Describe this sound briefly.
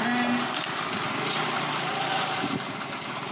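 Outdoor crowd din: scattered voices over steady background noise, with a few short sharp knocks.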